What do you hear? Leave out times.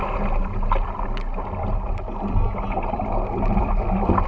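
Wind buffeting the microphone of a camera mounted on a Musto Skiff sailing dinghy, over water rushing and splashing along the hull.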